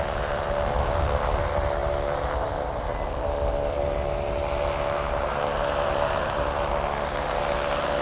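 Steady machine hum from a parked Boeing 767 and its ground equipment at the gate, with a cluster of steady mid-pitched tones over a low rumble.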